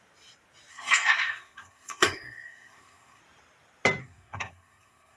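Handling noises as a heat tester is fitted over a ceiling heat detector: a short scraping rustle, then a sharp metallic clink with a brief ring, and two more knocks about half a second apart.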